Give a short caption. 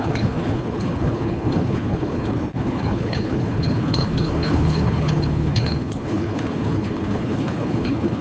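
Light clinks and taps of a wire noodle strainer and wooden chopsticks against ceramic bowls as boiled noodles are portioned out, scattered over steady background noise.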